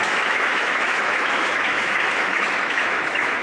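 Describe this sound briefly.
Audience applauding steadily in a sports hall.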